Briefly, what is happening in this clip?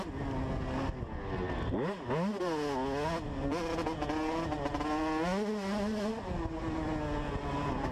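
KTM 150 SX two-stroke motocross engine under hard riding, revving up and falling back over and over as the rider shifts and rolls on and off the throttle. Wind rushes over the helmet-camera microphone.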